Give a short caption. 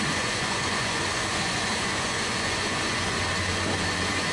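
Steady, even rushing noise of running kitchen machinery.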